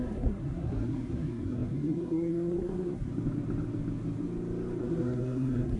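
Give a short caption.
1992 Honda CB750 Nighthawk's carburetted air-cooled inline-four running on the road through its stock exhaust without mufflers, its pitch rising under acceleration and dropping at each gear change.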